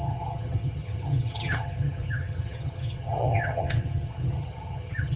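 An insect trills in regular high pulses, about three a second, while a bird gives short falling whistled notes every second or so, over a low steady rumble.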